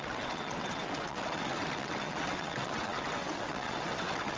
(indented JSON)
{
  "title": "Anholt Skole, Danmark - Rain shower",
  "date": "2012-08-22 17:00:00",
  "description": "The recording was made inside, under a window, and documents the varied intensity of a heavy rain shower. It was made using a Zoom Q2HD on a tripod.",
  "latitude": "56.70",
  "longitude": "11.55",
  "altitude": "10",
  "timezone": "GMT+1"
}